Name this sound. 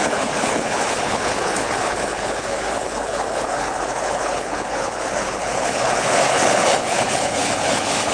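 diesel locomotive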